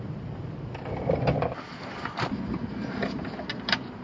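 A few scattered light clicks and knocks from hand tools being handled, with a soft shuffling about a second in.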